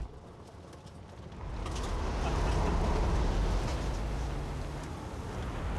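Ford Bronco Badlands' twin-turbo V6 driven hard over sand in the open, doorless and roofless cabin, its engine and tyre noise dipping for the first second or so, then building and staying loud.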